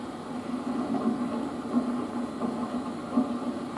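Steady background hiss of an old videotape soundtrack, with a few faint soft thumps about halfway through and near the end.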